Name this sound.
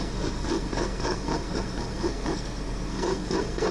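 marker on paper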